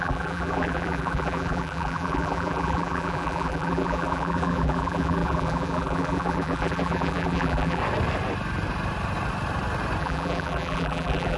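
Small Honda motorcycle engine running steadily at road speed, mixed with wind rushing over the microphone.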